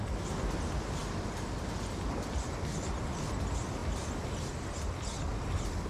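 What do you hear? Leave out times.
Steady rush of wind and rough surf, with a spinning reel grinding faintly as it is cranked. The reel's bearing under the rotor is full of salt after a wave submerged the reel.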